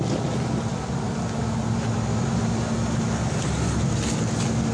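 Steady low mechanical hum with a constant pitch, over a rough low rumble. A few light clicks about three and a half to four and a half seconds in.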